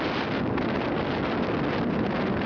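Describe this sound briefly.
Steady, loud wind rushing over a GoPro Hero2 camera mounted on the nose of a Skysurfer RC plane in flight, blended with the airframe's motor and propeller noise.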